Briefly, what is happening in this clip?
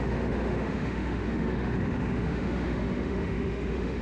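Tugboat diesel engines running in a steady low drone while working a ship off its berth.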